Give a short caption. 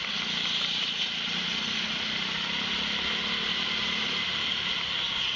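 Go-kart engine running hard under throttle, its pitch wavering up and down through the corners, with brief dips a couple of times as the throttle is lifted.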